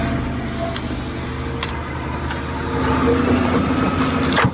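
An engine running steadily, with a sharp click near the end.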